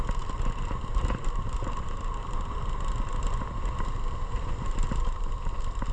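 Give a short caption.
Motorcycle under way at a steady pace: the engine runs continuously with road and wind noise and a steady droning tone, with no change in speed.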